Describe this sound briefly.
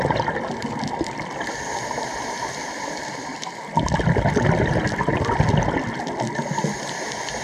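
Scuba diver breathing through a regulator underwater.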